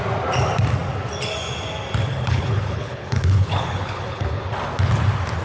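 Basketballs bouncing on a hardwood gym court: irregular thuds, some overlapping, with indistinct talk among the players.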